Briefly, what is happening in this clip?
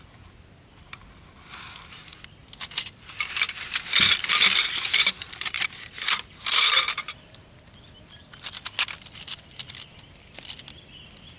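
Tent gear being handled while pitching a tent: nylon tent fabric rustling and small hard parts clicking and rattling in irregular bursts.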